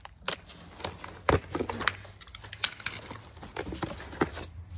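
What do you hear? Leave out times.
Cardboard box being handled and torn open by hand: flaps scraping, tearing and rustling, with short sharp knocks and crackles.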